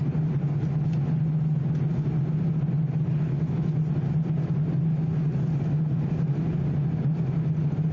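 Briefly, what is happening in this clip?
Airbus A350-900 cabin noise in flight: a steady, unbroken low hum from the Rolls-Royce Trent XWB engines, mixed with the rush of air over the fuselage.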